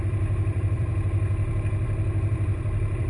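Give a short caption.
Airsoft combat vehicle's engine idling steadily with an even low rumble, heard from the camera mounted on the vehicle while it stands still.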